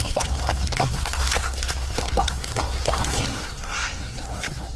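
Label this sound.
fish splashing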